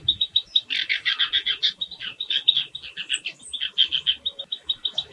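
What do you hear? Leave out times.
Forest wildlife calling.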